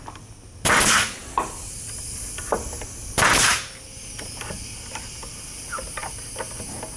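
Nail gun firing twice, about two and a half seconds apart, driving nails through the glued end pieces of a wooden jig; each shot is a sharp crack with a short rushing tail. Faint clicks of handling come between the shots.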